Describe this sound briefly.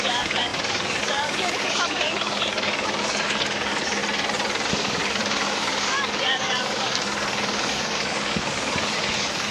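Steady wind and water noise from sailing dinghies on open water, over a low steady engine drone.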